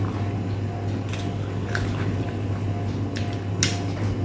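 Eating by hand: faint wet clicks and smacks of chewing, and of biting into a piece of curried chicken held in the fingers, with the sharpest click a little before the end, over a steady low hum.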